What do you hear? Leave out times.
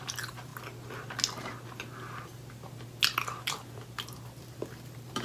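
Close-up eating of crispy fried chicken tenders: the breading is torn apart by hand and chewed, with irregular crisp crunches and chewing sounds.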